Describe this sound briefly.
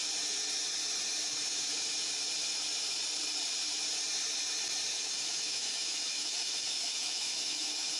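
CNC router spindle running at high speed with a steady high-pitched whine while a pointed engraving bit cuts letters into a board. A lower hum comes and goes underneath.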